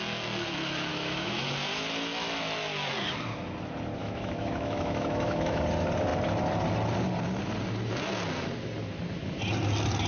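A full-size van's engine at full throttle down a drag strip, its revs climbing and dropping at each gear change as it pulls away and fades into the distance. Near the end a louder, steady low engine rumble comes in.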